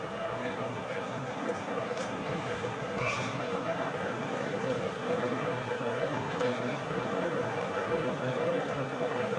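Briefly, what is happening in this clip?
Steady noise of hot-glass studio equipment, with two steady hums in it and a few light metallic clinks of glassworking tools scattered through.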